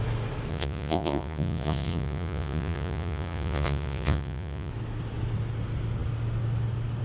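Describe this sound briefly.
Heavy tow truck's diesel engine idling steadily.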